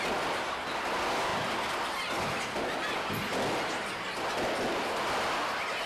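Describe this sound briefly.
Fireworks display at close range: a loud, continuous barrage of crackling bursts with repeated sharp bangs.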